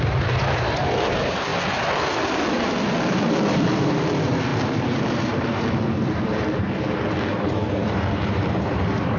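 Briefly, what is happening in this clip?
F-22 Raptor fighter jet flying past.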